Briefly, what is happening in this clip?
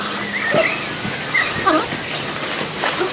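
A horse whinnying.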